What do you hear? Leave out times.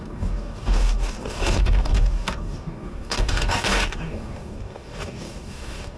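Clicks, knocks and scrapes of hand tools and parts being handled while a car's steering column is taken apart.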